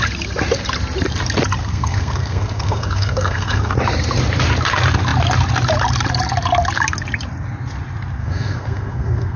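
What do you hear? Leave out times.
Murky backwash water from a Bestway sand filter's waste outlet gushing into a plastic tub, with a steady hum from the filter pump.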